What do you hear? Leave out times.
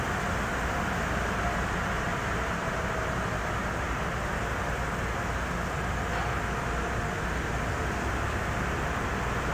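Automatic tunnel car wash running: a steady hiss of spraying water and chemical over the rumble of its pumps and motors.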